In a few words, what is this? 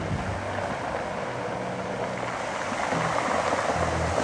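ocean waves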